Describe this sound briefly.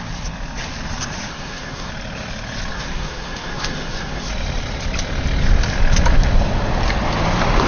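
INEOS Grenadier 4x4 driving off-road over loose dirt.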